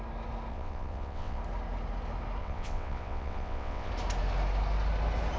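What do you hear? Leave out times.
Diesel freight train passing.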